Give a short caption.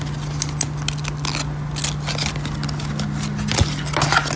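1994 Topps baseball cards being flipped through by hand, each card slid off the stack and tucked behind: a run of faint, irregular flicks and scrapes of card stock. A steady low hum sits underneath.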